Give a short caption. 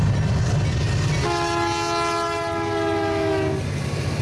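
Freight train's diesel locomotives running as they approach.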